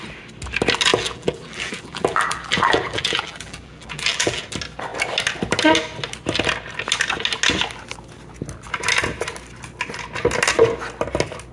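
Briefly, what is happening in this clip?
Beagle eating dry kibble from a plastic slow-feeder bowl.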